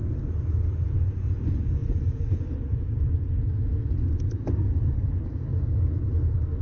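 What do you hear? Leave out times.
Steady low rumble of wind buffeting a bike-mounted camera and mountain bike tyres rolling on asphalt, with a faint hum running under it and a few faint clicks.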